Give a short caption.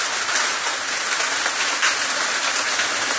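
Heavy rain pouring down, drops spattering on metal and plastic awnings and on wet pavement.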